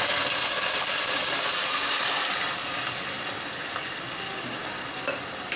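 Boiled milk poured into a hot wok of fried vermicelli, sizzling and hissing as it hits the pan. The sizzle dies down gradually, with a couple of small clicks near the end.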